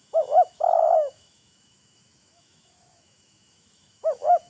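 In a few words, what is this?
dove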